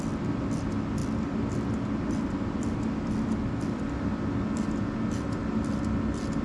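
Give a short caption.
An engine runs steadily.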